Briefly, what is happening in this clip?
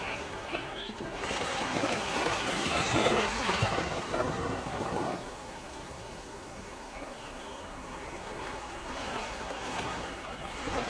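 Sea surf on a beach: a steady wash of water with three larger waves breaking.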